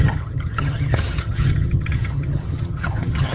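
Fishing reel being cranked, its gears whirring and clicking in an uneven run while a hooked fish is reeled in, over a low rumble.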